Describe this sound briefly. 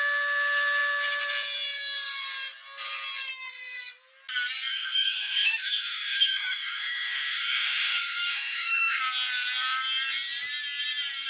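Flat hand file rasping back and forth along a steel blade in quick, rhythmic strokes.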